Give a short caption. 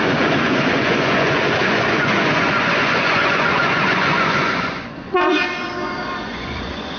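Endeavour diesel railcar approaching and passing close by, its diesel engine and wheels steadily growing louder, with the clicks of wheels over rail joints.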